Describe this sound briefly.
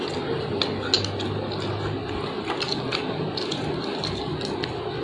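Biscuits being handled and eaten: scattered small, crisp clicks and crunches at irregular times over a steady low background hum.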